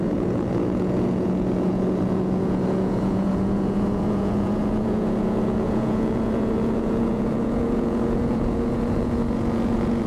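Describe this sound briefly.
Sport motorcycle engine running steadily at cruising speed, heard on board over road and wind rumble. Its pitch holds level.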